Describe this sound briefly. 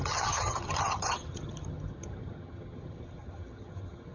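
A thump.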